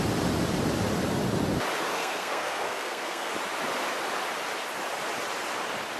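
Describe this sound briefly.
Surf breaking and washing up a sandy beach, with wind buffeting the microphone.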